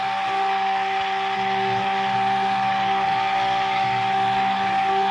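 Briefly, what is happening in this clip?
Electric stick blender running steadily while submerged in soap batter, mixing oils and lye water together. It gives a constant motor whine over a hissing churn, with no change in speed.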